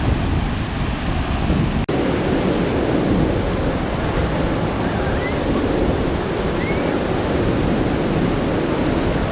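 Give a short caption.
Sea surf washing on a beach, with wind rushing and buffeting over the microphone.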